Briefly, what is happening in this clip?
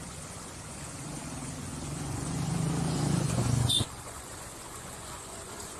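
Steady rush of river water pouring over a small weir.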